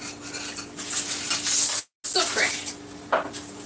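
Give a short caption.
Dishes and cutlery clinking and knocking in a kitchen: a scatter of separate sharp knocks over a steady faint hum.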